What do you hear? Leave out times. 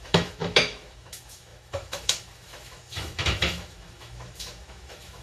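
Kitchen clatter: a bowl and utensils knocked down on a counter and cupboard doors or drawers handled, a handful of sharp knocks over a low steady hum.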